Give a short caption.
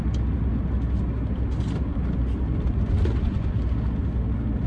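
Steady low engine and road rumble heard from inside a truck cab cruising along a dual carriageway.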